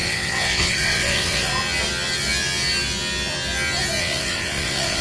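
Electric hair clippers running with a faint steady buzz as they shave a cat's fur short.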